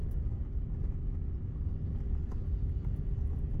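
Steady low rumble of a car's engine and tyres on a rough road whose old asphalt has been torn up.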